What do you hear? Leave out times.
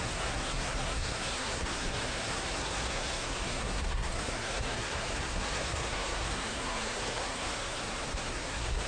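Steady rush of falling water from a waterfall, with low rumbling gusts coming and going.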